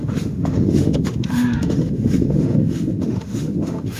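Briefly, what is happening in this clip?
Footsteps crunching through deep snow, irregular crisp steps.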